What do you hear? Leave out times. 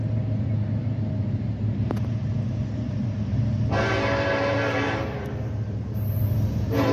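Diesel locomotive approaching and sounding its multi-note air horn in a series of blasts, some long and some short.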